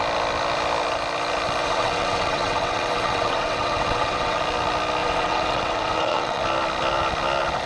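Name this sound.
motorized bicycle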